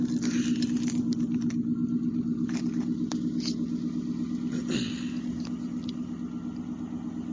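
Ford Mustang GT's V8 idling steadily at the exhaust, with an even pulsing beat, warming up after a cold start. A few sharp clicks and scrapes sit on top of the idle.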